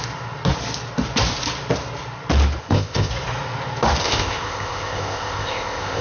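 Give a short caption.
A cardboard box being handled and taped with a handheld packing-tape dispenser: a series of sharp knocks and thumps.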